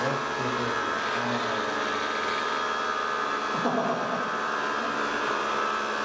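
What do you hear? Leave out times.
Several bristlebot robots buzzing together on a tiled floor, their small vibration motors running at slightly different pitches to make one steady whir.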